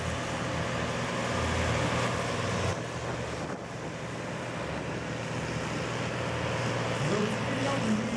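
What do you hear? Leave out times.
Fendt Favorit 612 LSA tractor's six-cylinder diesel engine running hard under full load as it drags a tractor-pull sled, holding a steady note.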